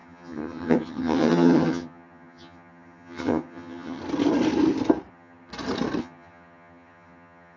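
Wicker patio armchairs being dragged across a paved terrace floor: four scraping drags in the first six seconds or so, the longest about a second each.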